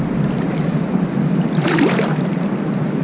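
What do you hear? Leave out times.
Shallow water sloshing around a wading angler's legs.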